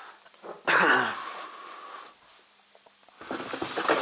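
Tools clattering and rattling as a hand rummages through a plastic toolbox, a dense run of knocks over the last second or so; a single brief sudden noise about a second in.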